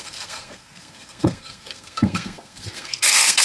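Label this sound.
aerosol spray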